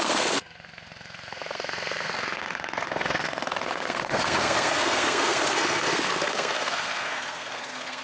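AH-64D Apache helicopter flying close past: the rapid beat of its rotor blades over the whine of its twin turboshaft engines. The sound cuts off sharply about half a second in, then swells as the helicopter passes and fades as it flies away.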